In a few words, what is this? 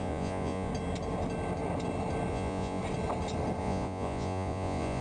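diesel locomotive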